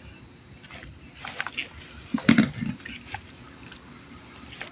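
Bag of wood-fibre cat litter crinkling as it is handled, with a cluster of louder crackles and a soft thump about halfway through.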